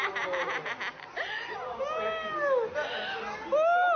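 Laughter, then several drawn-out vocal exclamations that rise and fall in pitch, the loudest near the end.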